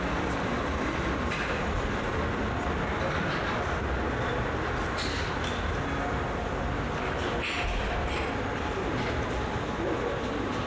berlin, friedelstraße: vor w. - the city, the country & me: in front of café w.
nice summer evening, i seemed to be the last guest of the wine café enjoying a last glass of wine while the waitress was busy inside
the city, the country & me: august 28, 2012